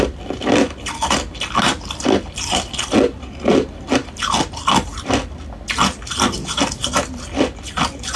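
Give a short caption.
A person chewing and crunching ice in her mouth, close to the microphone.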